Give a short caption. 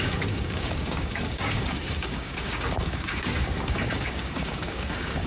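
A flock of sheep milling about on concrete, with faint hoof patter and a few sharp clicks and knocks.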